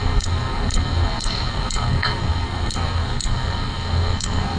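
Light regular ticking about twice a second, with a few beats missing, over a steady low hum. About two seconds in there is a single sharper computer mouse click as a menu is opened.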